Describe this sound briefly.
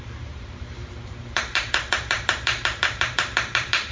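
A ratchet wrench clicking.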